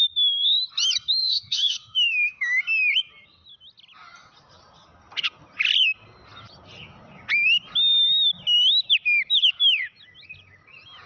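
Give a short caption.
Oriental magpie-robin singing: bursts of loud, rapid whistled phrases with rising and falling glides and sharp chips, with short pauses between the bursts.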